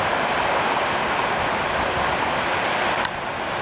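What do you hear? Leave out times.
Steady rushing outdoor noise.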